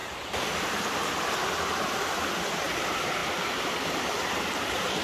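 Water rushing over rocks in a small river, a steady hiss of running water that comes in abruptly about half a second in.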